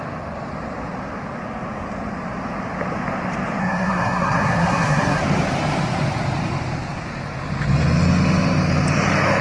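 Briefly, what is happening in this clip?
Duramax V8 turbodiesel in a Hummer H2 driving.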